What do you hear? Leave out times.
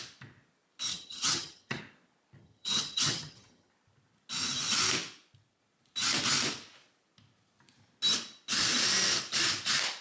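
Cordless drill boring angled pilot holes into pine 2x3 table legs for hidden screws: a few short starts.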